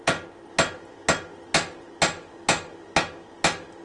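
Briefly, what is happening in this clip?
Hand hammer striking a red-hot wrought iron hammer head on an anvil.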